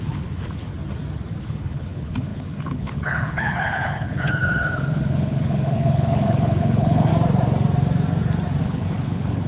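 A rooster crowing once, starting about two and a half seconds in and ending in a long held note, over a steady low background hum.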